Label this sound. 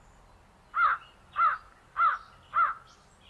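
crow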